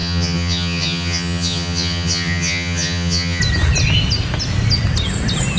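A small bird calling over and over, short high notes that each slide down, about three a second, over a low rumble of wind.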